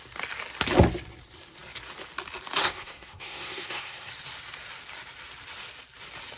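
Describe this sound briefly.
Breakfast being prepared by hand.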